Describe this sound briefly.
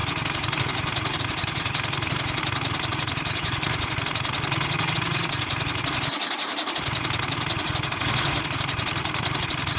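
Small electric motor on a miniature model tractor running steadily, driving a belt-powered toy chaff cutter that chops grass fed into it.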